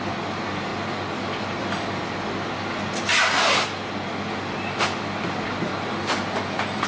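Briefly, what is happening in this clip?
Double-compressor soft-serve ice cream machine running with a steady hum while soft serve is drawn from its tap into a cone.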